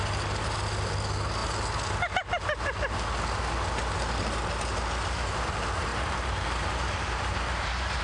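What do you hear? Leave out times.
V8 Range Rover driving steadily on a snowy road, with a constant rush of wind and road noise over the microphone above a low engine hum.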